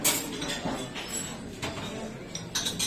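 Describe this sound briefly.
Cutlery and crockery clinking in a breakfast room: a handful of short, sharp clinks over steady background noise.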